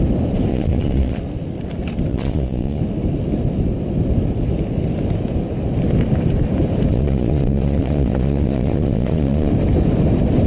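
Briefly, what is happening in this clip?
Specialized Demo 8.1 downhill mountain bike riding fast down a dirt forest trail: a steady low rumble of wind buffeting the camera microphone and tyres on the dirt, with a few faint clicks from the bike.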